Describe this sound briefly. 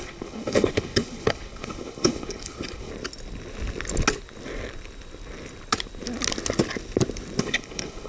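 Ice axe picks and crampon points striking into waterfall ice.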